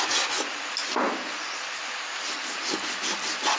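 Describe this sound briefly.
Kitchen cleaver slicing raw pork belly on a wooden cutting board: runs of short scraping strokes through the meat.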